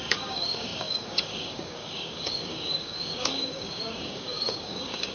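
Steady high trill of night insects, gently pulsing. A few short, sharp clicks of eating come through on top.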